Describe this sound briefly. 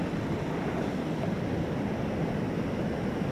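Whitewater of a waterfall pouring and churning into the pool right around the camera, a loud steady rush.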